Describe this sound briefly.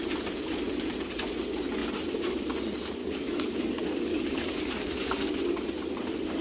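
Many caged domestic pigeons cooing at once in a steady, overlapping chorus, with scattered light clicks.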